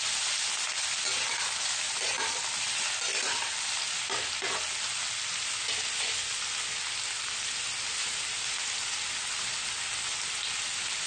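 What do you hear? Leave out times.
Sliced sponge gourd (nenua) sizzling as it fries in hot oil in a kadhai. A spatula scrapes and taps against the pan as the slices are stirred.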